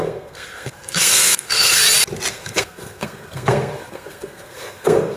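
Cordless drill running in two short bursts about a second in, drilling stitch holes through plywood kayak panels. Around them come a few sharp clicks and knocks from pliers and copper stitching wire being handled on the plywood.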